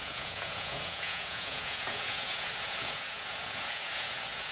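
Onions, garlic and ginger frying in hot oil in a stainless steel kadai, sizzling steadily, just after soy sauce and green chilli sauce have gone in, while a slotted spatula stirs them.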